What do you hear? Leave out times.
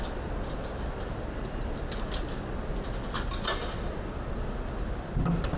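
Drinks vending machine in use: scattered light clicks as its buttons are pressed over a steady low car-park hum.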